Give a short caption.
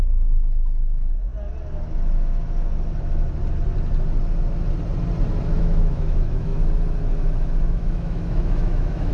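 Heavy truck's engine running steadily with a loud low drone as the truck drives.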